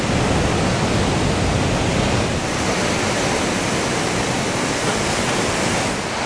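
Steady rush of surf breaking on a beach.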